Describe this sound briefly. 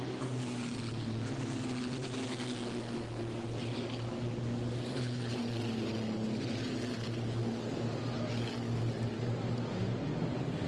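Diesel engines of racing trucks running steadily and loudly as a line of them passes on the track.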